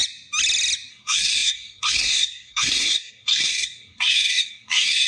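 Indian ringneck parakeet giving a loud, rapid run of about eight harsh screeching calls, roughly three every two seconds. The owner reads the calling as the bird being cross.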